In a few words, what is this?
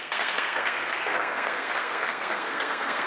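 audience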